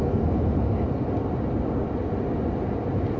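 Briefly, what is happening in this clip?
Steady road and engine noise inside a moving car.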